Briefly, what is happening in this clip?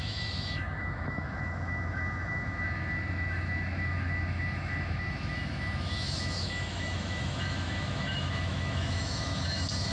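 Diesel freight locomotives of a Canadian National train approaching, their low engine rumble growing steadily louder, with a grade-crossing bell ringing steadily.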